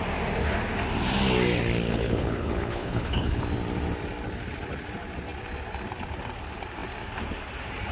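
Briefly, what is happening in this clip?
Small diesel engine of a Kobelco SK024 mini excavator running steadily as the machine moves along the roadside.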